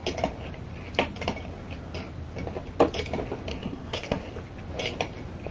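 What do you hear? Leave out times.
Metal teaspoon clinking against a small glass of tea as it is stirred: faint, irregular light ticks.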